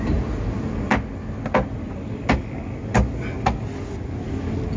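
Sharp plastic clicks and knocks, about six spread unevenly over a few seconds, from hands pressing and fitting the black plastic cover in a jet ski's engine bay.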